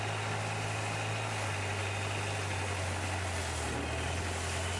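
Long-tail boat's engine running steadily under way: a loud, low drone whose pitch dips slightly about two seconds in, over a steady hiss of wind and spray.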